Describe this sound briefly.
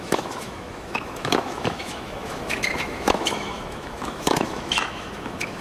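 Tennis rally on a hard court: a string of sharp pops of the ball off racket strings and court, with a few short shoe squeaks as the players change direction.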